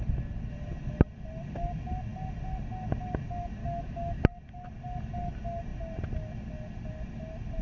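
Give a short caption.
Glider cockpit with the steady rumble of airflow and an audio variometer beeping at a slowly wavering pitch, the beeps of a glider climbing in lift.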